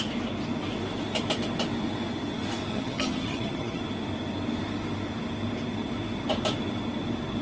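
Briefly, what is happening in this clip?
A metal spatula and a wire skimmer clink and scrape against a wok while fried sweet potato is lifted out, over a steady low cooking hum with a faint thin whine.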